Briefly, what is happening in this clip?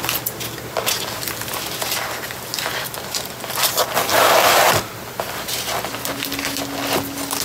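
Adhesive vinyl sheet being peeled off a sticky Cricut cutting mat: soft crinkling and small ticks.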